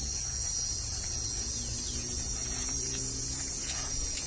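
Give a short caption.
Month-old Rottweiler puppies growling and chewing as they tug at a raw chicken carcass, with faint ticks of teeth on bone, over a steady low hum.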